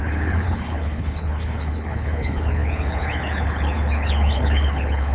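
A small songbird singing two bouts of rapid, high twittering, each about two seconds long, with a short gap between. A faint steady low hum runs underneath.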